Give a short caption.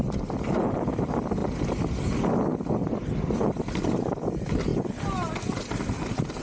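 Mountain bike riding fast down a dirt trail: tyres running over the ground and the bike rattling and knocking continuously over rough terrain, with wind buffeting the on-bike camera's microphone.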